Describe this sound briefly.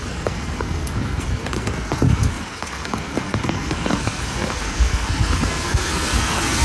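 Rain in a street: scattered drops tapping close by over a light hiss.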